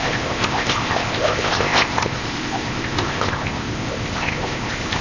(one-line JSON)
{"title": "workum, het zool: canal bank - the city, the country & me: canal bank, stormy weather", "date": "2015-06-13 18:08:00", "description": "stormy late afternoon, small pier, wind blows through reed, coot calls\nthe city, the country & me: june 13, 2015", "latitude": "52.96", "longitude": "5.42", "altitude": "1", "timezone": "Europe/Amsterdam"}